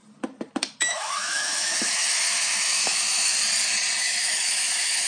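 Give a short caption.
A few handling clicks.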